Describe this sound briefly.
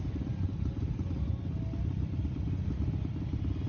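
Several motorcycle engines running at low speed in a slow-moving group, making a steady, dense low throb.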